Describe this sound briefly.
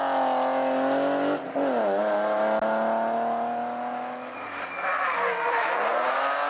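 BMW E36 3 Series race car engines at full throttle. The first car accelerates hard.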